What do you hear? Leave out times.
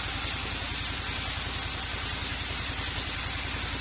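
Band sawmill running steadily as its blade cuts lengthwise through a teak log, a constant mechanical drone of the saw drive and blade with a light clatter.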